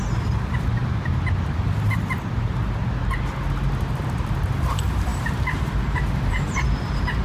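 Scattered short calls from water birds on the canal, coming in loose clusters, over a steady low rumble.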